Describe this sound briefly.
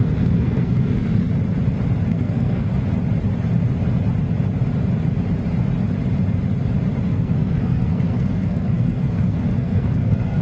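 Steady low drone of a Boeing 737-800's cabin in flight, engine and airflow noise during the descent to land.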